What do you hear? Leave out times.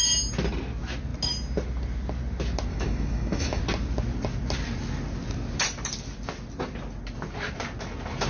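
Hand work on a stripped motorcycle front end: metal parts and tools clinking and knocking.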